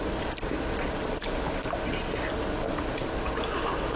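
Close-miked mouth sounds of chewing poutine fries in gravy and sauce: soft wet smacks and scattered sharp clicks at an irregular pace.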